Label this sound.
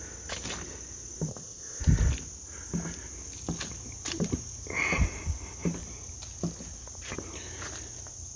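footsteps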